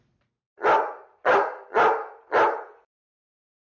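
A dog barking four times, about half a second apart, starting nearly a second in.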